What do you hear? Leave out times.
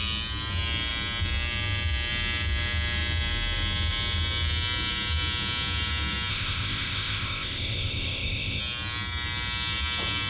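Cordless T-blade hair trimmer running with a steady high-pitched buzz as it outlines the hairline around the ear.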